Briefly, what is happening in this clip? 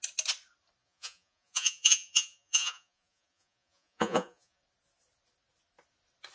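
A metal spoon clinks and scrapes against a small bowl several times while sour cream is scooped out.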